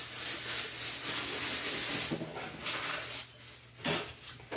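Rustling and crinkling of plastic food packaging being handled, followed by two short knocks near the end.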